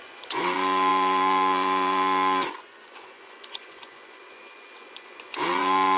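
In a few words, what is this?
desoldering gun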